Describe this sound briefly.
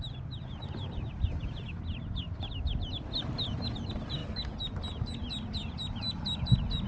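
A brood of newly hatched Pekin ducklings peeping nonstop in rapid, high-pitched chirps, with occasional rustles and knocks from the nest straw.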